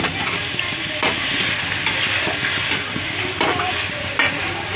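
Metal spatula stirring clams in masala in a metal kadai, over a steady sizzle of frying. Four sharp clinks of the spatula striking the pan, the loudest near the end.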